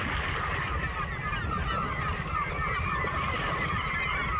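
Chorus of a large bird colony: a great many birds calling at once, their short calls overlapping into a continuous clamour, over a steady low rumble.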